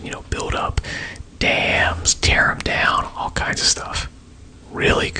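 A man whispering close to the microphone, with a few small sharp clicks between words.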